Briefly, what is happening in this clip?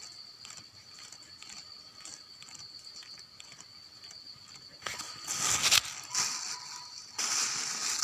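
Insects buzzing steadily with a high, unbroken drone.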